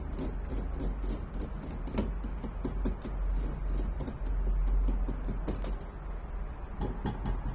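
Fingernails tapping and scratching on the slatted plastic lid of a top-entry cat litter box: a run of light, irregular clicks, several a second, over a low steady hum.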